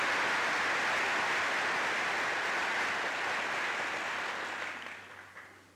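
Large audience applauding on an old, hissy archival recording; the applause dies away near the end.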